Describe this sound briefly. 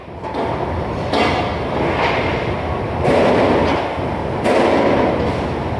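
Steady workshop machinery noise.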